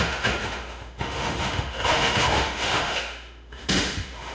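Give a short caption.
Hand saw cutting shoe molding in a plastic miter box, a run of back-and-forth strokes.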